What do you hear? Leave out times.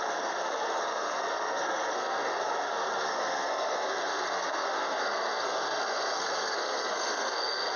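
Freight train rolling past.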